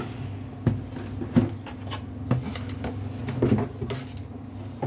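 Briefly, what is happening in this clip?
Cardboard packaging being handled: a box lid and flaps opened and inner boxes lifted out and set down, giving scattered taps, knocks and scrapes of card. A steady low hum runs underneath.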